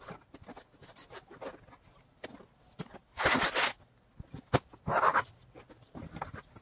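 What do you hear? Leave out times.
Hands working salt dough on a floured plastic tray: soft scraping and rustling in short bursts.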